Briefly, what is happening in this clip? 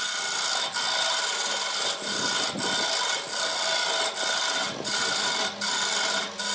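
Wood lathe turning a wooden vase, a hand-held turning tool scraping the spinning wood in a continuous rasping cut with many brief breaks, over the steady hum of the lathe.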